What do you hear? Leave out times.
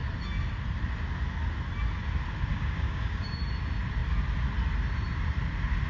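BNSF mixed freight train's cars rolling past: a steady rumble of wheels on rail, with faint scattered ticks.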